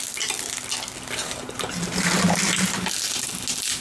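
Crusty pizza torn apart by hand and chewed close to the microphone: a dense run of crackling crunches, busiest around the middle. The crust is baked well done in a pizza oven.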